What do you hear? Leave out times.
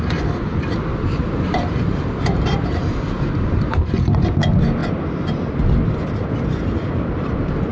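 Light clicks and knocks of parts and tools being handled while servicing a tiller engine, scattered through.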